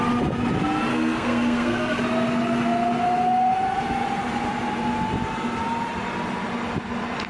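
NordWestBahn electric multiple unit pulling away from the platform and accelerating. Its traction motors whine, several tones rising slowly in pitch, over a steady low hum.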